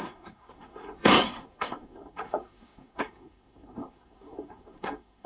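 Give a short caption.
Hard plastic toy parts being handled: scattered clicks and knocks.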